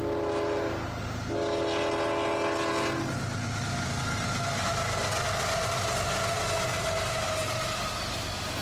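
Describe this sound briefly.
CSX diesel freight locomotive's air horn blowing for a grade crossing as the train approaches.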